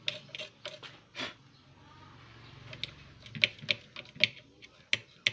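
Irregular sharp clicks and taps of hands and a tool handling the wires and parts of a CRT TV chassis around the flyback transformer, a few at the start, a pause, then a quicker run of clicks.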